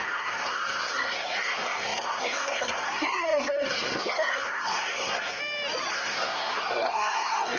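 A crowd of spectators shouting over one another, many voices at once without a break, during a wrestling bout.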